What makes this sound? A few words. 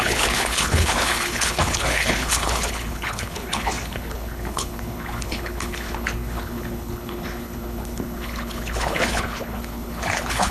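water splashing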